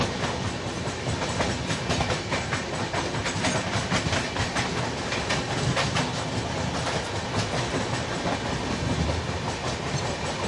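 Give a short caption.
Two Indian Railways express trains running at speed on adjacent tracks: a steady rushing rumble from the coaches, with wheels clattering over rail joints throughout.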